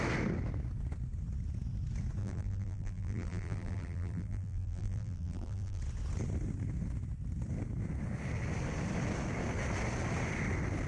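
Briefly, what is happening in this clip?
Freefall wind buffeting a camera microphone during a tandem skydive: a steady, loud, low roar.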